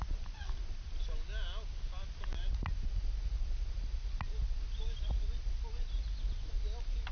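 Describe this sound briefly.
Wind rumbling on the microphone.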